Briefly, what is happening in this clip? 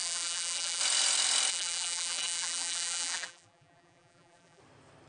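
Impact wrench hammering on the forcing screw of a wheel-bearing press tool to push the hub out of the steering knuckle. It gives a few short bursts.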